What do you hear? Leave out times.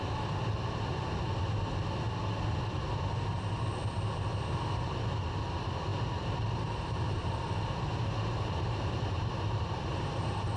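Steady rush of air around the cockpit of an SZD-51 Junior glider under aero tow, with a low drone from the tow plane's engine ahead.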